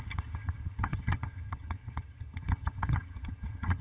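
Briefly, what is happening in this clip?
Cyclocross bike rattling and knocking as it is ridden over bumpy, leaf-covered grass, picked up from on the bike itself. The knocks come irregularly and often.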